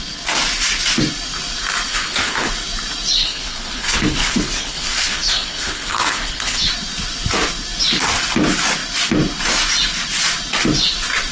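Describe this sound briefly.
Thin, dry tiri flatbread sheets rustling and crackling as they are lifted, folded and stacked by hand, in irregular short crackles.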